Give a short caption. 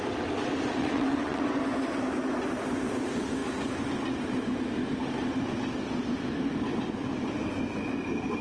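Electric locomotive and double-deck passenger coaches passing close by on the rails.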